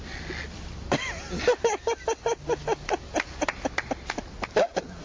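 A woman laughing hard: a quick run of short, high-pitched bursts, about four a second, starting about a second in, over a low outdoor rumble.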